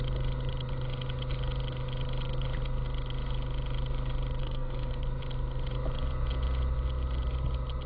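A vehicle engine running steadily at idle, a constant low hum with no change in pitch.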